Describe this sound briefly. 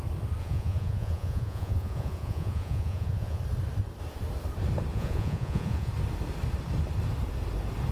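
Wind buffeting the microphone: a loud, gusting low rumble with a faint hiss above it.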